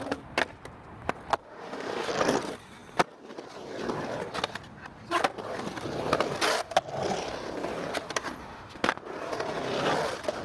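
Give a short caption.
Skateboard urethane wheels rolling over rough concrete, with repeated sharp clacks and slaps of board pops and landings and scrapes of the trucks on the coping.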